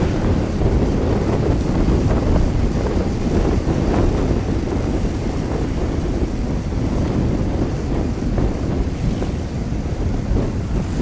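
Wind buffeting the microphone of a bike-mounted TomTom Bandit action camera while cycling on a road, a loud steady low rumble. It dies down near the end as the bike slows.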